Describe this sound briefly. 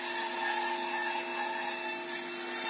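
Steady workshop machine noise.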